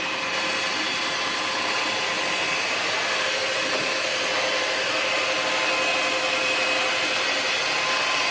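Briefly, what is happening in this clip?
Rowenta Explorer Serie 20 robot vacuum cleaner running: a steady motor whir with a fixed whine.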